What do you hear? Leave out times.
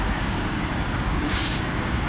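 Kis Wash commercial front-loading washing machine tumbling a load of bedding during a 60°C colour wash: a steady low rumble from the turning drum, with a few short knocks.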